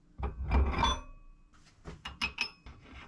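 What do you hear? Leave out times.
Metal parts knocking as a dirt bike wheel is set down onto a threaded-rod axle.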